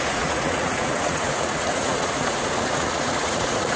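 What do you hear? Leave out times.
Creek running high with snowmelt, a steady rush of water.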